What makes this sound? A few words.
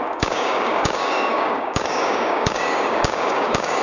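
pistol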